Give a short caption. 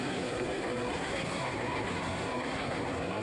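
Double-stack intermodal well cars rolling past close by: a steady rumble and rattle of steel wheels on rail, with a faint squeal rising briefly a couple of times.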